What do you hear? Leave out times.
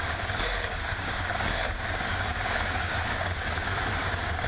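Mil Mi-24 attack helicopter in low-level flight, heard from a camera mounted on its airframe: a steady, unbroken drone of its twin turboshaft engines and main rotor.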